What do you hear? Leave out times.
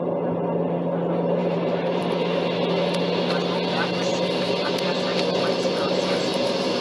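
Cabin noise inside an Embraer ERJ 195 on the ground: the twin turbofan engines' steady hum with a low whine that creeps slightly upward in pitch.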